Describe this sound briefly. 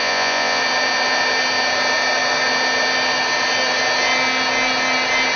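Handheld craft heat gun blowing steadily with a steady fan whine, heat-setting white pigment ink on foil card stock.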